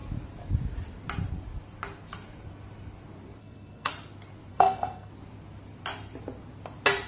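Metal spoon clinking against a ceramic bowl while stirring a gochujang sauce: a series of sharp clinks, the louder ones coming from about three and a half seconds in, one with a short ring.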